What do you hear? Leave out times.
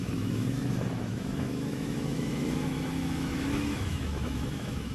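CFMOTO 450MT parallel-twin engine running under way, its pitch repeatedly rising and falling as the bike accelerates and backs off.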